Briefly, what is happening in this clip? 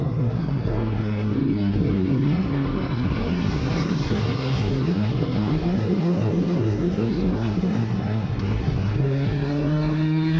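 Banger racing car's engine heard from inside its stripped-out cabin, revving up and down with its pitch rising and falling.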